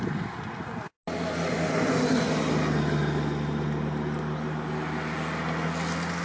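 Wind rumbling on the microphone for about a second, then a short dropout, after which a motor vehicle's engine runs with a steady hum over road and wind noise.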